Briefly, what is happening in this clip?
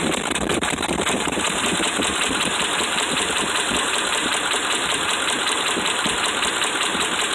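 Dodge Ram 5.7-litre Hemi V8 idling with a rapid, steady knock from worn connecting-rod and crankshaft bearings.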